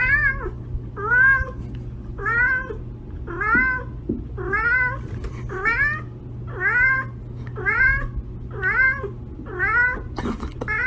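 A tabby cat meowing over and over: about ten short meows, each rising then falling in pitch, roughly one a second.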